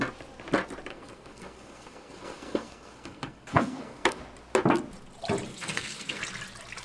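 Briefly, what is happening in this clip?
Commercial kitchen work: a run of sharp knocks and clatters from utensils and containers.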